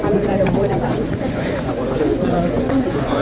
Brugge, België - Crowd of tourists
An impressive crowd of tourists and the departure of the countless boats that allow you to stroll along the canals of Bruges.
Brugge, Belgium